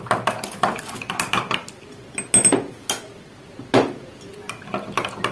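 Metal spoon clinking and tapping against glassware, a quick run of light clicks and scrapes with sharper clinks about two and three and a half seconds in, as powdered milk is spooned into a glass cup of tea and stirred.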